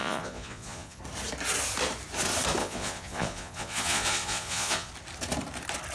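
Cardboard shipping box being opened and unpacked by hand: flaps and a cardboard insert rustling, scraping and sliding, with several sharp knocks of cardboard, the loudest about two and a half seconds in.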